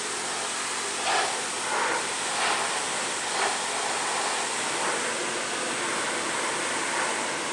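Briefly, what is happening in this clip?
Pressure washer jet spraying water onto a car's rear body panels, tail lights and bumper: a steady hiss of spray with frequent short, louder splashes as the jet sweeps across the surfaces.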